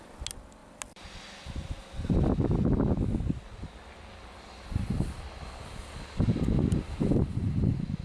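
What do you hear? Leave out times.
Wind buffeting the camera microphone in uneven gusts: low rumbling blasts that come and go.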